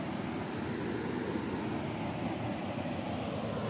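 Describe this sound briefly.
Steady rush of a small waterfall pouring over a rock ledge into a pool.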